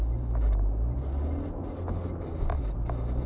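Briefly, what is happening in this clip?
Car engine and road noise heard from inside the cabin, with a steady low rumble.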